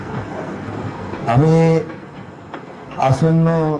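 A man speaking Bengali into a microphone, drawing out two syllables at a steady pitch, about half a second each, in the second half. Steady background noise runs under the voice.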